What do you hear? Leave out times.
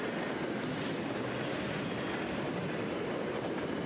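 Freight train passing at speed.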